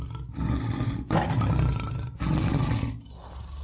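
Tiger roaring: a run of rough, deep roars about a second each, with short breaks between them and the last one quieter.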